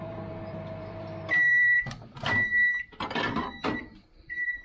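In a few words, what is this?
microwave oven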